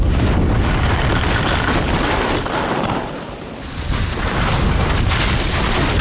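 Wind buffeting the camera microphone at speed while skiing downhill: a loud, steady rushing rumble that eases briefly about three and a half seconds in, then picks up again.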